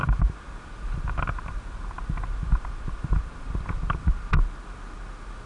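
Footsteps on a concrete floor with gear rustling, irregular soft knocks, and one sharp crack about four and a half seconds in.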